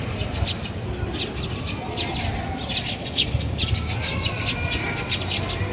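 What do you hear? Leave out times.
Small birds twittering faintly: short, high chirps in quick runs.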